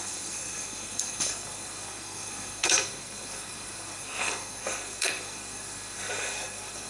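Steel parts and tooling being set down and shifted on the steel bed of a fly press: three sharp metal clinks, the loudest about three seconds in with a short ring, and a few softer scrapes between them.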